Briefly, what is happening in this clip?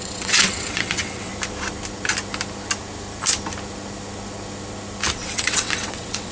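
Electric wire embedder switching on and off as its electrodes touch the frame wire to melt it into the beeswax foundation: scattered light clicks over a faint steady hum.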